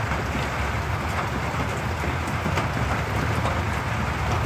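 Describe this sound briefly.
Steady rain falling during a thunderstorm.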